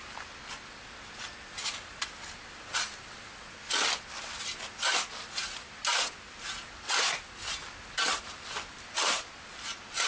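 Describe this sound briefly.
Bricklaying with a metal trowel.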